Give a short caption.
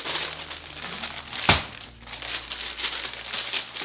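Parchment paper and plastic wrap crinkling and rustling as they are peeled back and handled.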